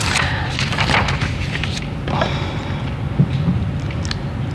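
A pause in a talk: quiet room tone through a lectern microphone, with a few faint small clicks in the first couple of seconds.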